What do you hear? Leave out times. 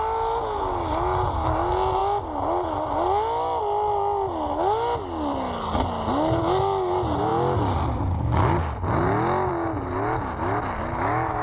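Vehicle engines revving hard on snow, their pitch climbing and dropping again and again over a steady low rumble.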